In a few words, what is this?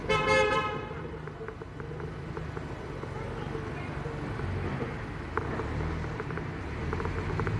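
car horn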